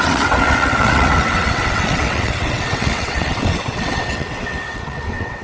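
Mugunghwa-ho passenger train hauled by an electric locomotive passing close by: wheels rumbling and rattling over the rails, loudest a second or two in, then fading as the coaches draw away. In the last couple of seconds a level-crossing warning bell rings in a steady repeating tone.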